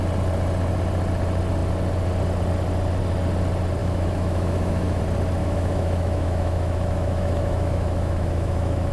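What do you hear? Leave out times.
Cessna 182's piston engine and propeller droning steadily in the cabin on final approach, with a steady higher whine that sinks slightly in pitch.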